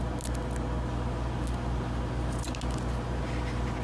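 A few faint snips of scissors trimming sticky-backed copper paper off the edge of a small cardboard disc, spaced about a second apart over a low room hum.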